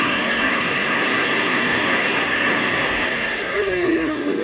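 Electric countertop blender running steadily as oil is poured in to emulsify homemade mayonnaise. Its whine falls in pitch over the last second or so as the motor slows.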